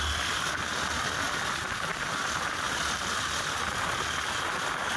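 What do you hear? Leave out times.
Steady rush of wind and road noise from a moving motorcycle.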